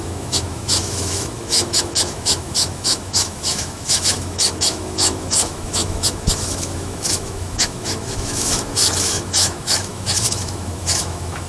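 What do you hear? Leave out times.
Two male European hedgehogs snorting as they fight.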